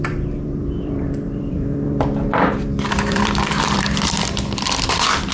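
Plastic zip bags of small parts and a paper sleeve crinkling as they are handled, with a sharp tap about two and a half seconds in.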